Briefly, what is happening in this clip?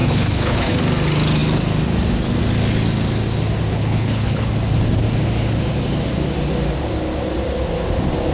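Street traffic.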